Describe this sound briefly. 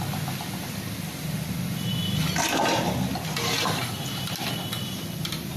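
Besan pakoda strips sizzling as they deep-fry in hot oil in a kadhai.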